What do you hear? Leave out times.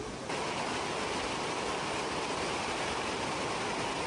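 Fast-flowing, muddy river running through rapids.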